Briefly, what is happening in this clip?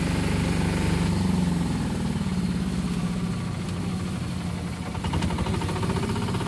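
Longtail boat engine running loud and steady under way.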